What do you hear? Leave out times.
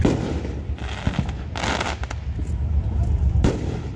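Firecrackers going off one at a time.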